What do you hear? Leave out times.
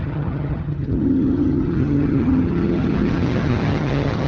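KTM 250 EXC TPI two-stroke dirt bike engine being ridden hard, its revs rising and falling through the corners.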